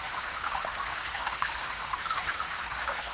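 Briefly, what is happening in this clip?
Running water flowing steadily, a light, hissing babble of many small splashes and bubbles with little deep rumble.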